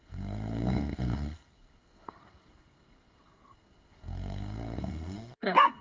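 Flat-faced ginger cat snoring in its sleep: two long, rough snores about four seconds apart. Near the end a short, high-pitched cry rises and falls.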